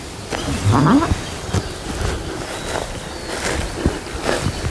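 A short rising animal call about a second in, over faint scattered crackles of footsteps in woodland leaf litter.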